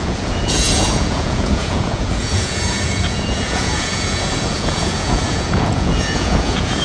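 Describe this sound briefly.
Union Pacific freight train of hopper cars rolling past, a steady rumble of wheels on rail with short high wheel squeals.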